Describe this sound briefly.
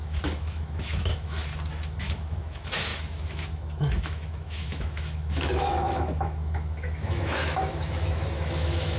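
Kitchen dishes and utensils clattering and clinking.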